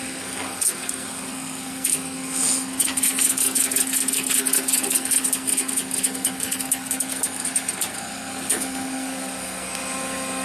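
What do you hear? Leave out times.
Flatbed tow truck's engine idling steadily while a wheel tie-down strap is ratcheted tight.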